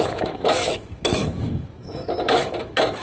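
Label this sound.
spatula scraping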